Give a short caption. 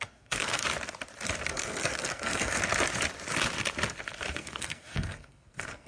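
Plastic Doritos chip bag crinkling and crumpling as it is handled, with a few brief pauses.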